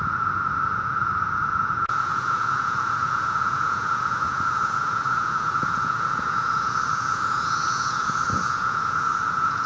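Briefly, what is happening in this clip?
Chorus of Brood II periodical cicadas, a loud, steady, unbroken high drone.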